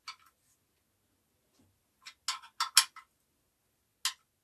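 Short clicks of an L-shaped hex key turning and reseating in the steel drain plug of a Mercedes OM646 diesel engine's oil pan as the plug is tightened: one just after the start, a quick cluster about halfway through and a single click near the end.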